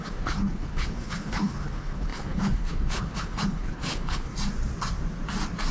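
Fine paintbrush tip tapping and dabbing on a canvas, a quick, irregular run of small ticks as dots of paint are set down.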